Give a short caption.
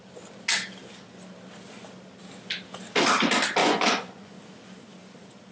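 Handling noise close to the microphone as hands work through the hair.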